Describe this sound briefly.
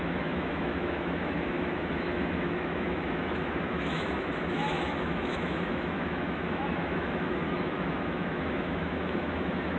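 Steady outdoor background noise, an even hiss and hum with no distinct source.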